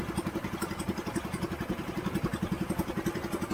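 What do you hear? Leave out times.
A small fishing boat's engine running steadily under way, with the rush of water from the wake.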